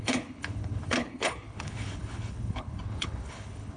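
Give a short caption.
Hammer blows on a UAZ's brake drum to knock it loose from the hub.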